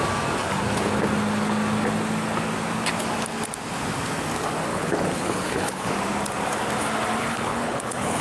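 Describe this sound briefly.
Double-stack intermodal freight cars rolling past and away, a steady rumble with scattered sharp clicks of wheels over the rails.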